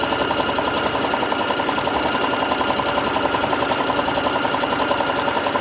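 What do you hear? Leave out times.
Electric domestic sewing machine running steadily at even speed, stitching a seam through cotton fabric and batting, with a rapid, regular stitch rhythm.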